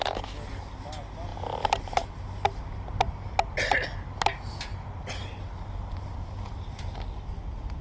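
A small hooked trout being reeled in on a spinning rod and reel: a string of sharp, irregular clicks and splashes over a steady low rumble.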